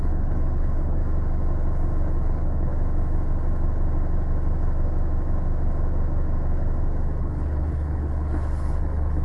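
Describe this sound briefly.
Steady low rumble of a bus heard from inside the passenger saloon as it drives.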